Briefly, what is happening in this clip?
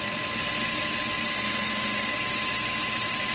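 Cetus3D desktop 3D printer running mid-print: a steady mechanical whir with a steady high whine from its fan and motors.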